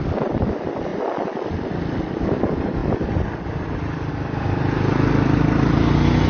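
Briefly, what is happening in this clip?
Honda CRF110 pit bike's small air-cooled four-stroke single-cylinder engine revving up and down while being ridden, its pitch climbing and falling.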